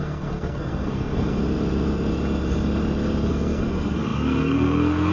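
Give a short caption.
Motorcycle engine running steadily.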